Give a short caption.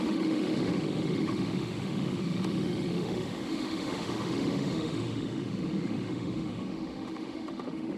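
Air rushing past the canopy of an ASW 27 glider during a loop, heard inside the cockpit as a steady, loud rush.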